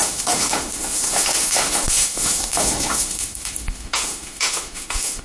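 A wooden spatula stirring garlic cloves and curry leaves around a metal kadhai as they fry in a little oil, with repeated light knocks and scrapes against the pan. One sharp, louder knock comes about two seconds in.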